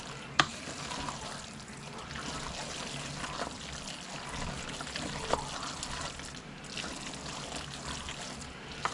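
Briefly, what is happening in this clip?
Wooden spoon stirring shredded cheese into thick, sticky macaroni in a pan: a steady stirring sound.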